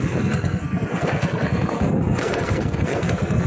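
Small motorcycle engine running while the bike is ridden over a rough, cracked road, its low note uneven and choppy.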